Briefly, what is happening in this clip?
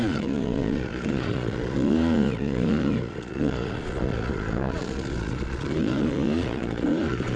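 2001 Kawasaki KX250's single-cylinder two-stroke engine being ridden hard, its pitch sweeping up and down over and over with the throttle and gear changes.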